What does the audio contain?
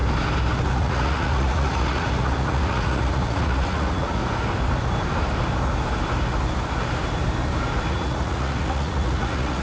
Soundscapes > Urban
A recording of a construction vehicle moving around a site.
ambience, field, recording